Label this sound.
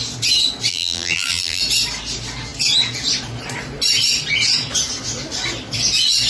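parakeet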